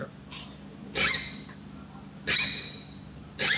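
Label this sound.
file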